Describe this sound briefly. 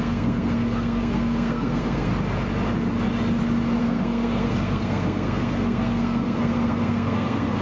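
Cabin running noise of a Soekarno-Hatta Airport Rail Link electric train at speed: a steady rumble of wheels on rail with a constant low hum.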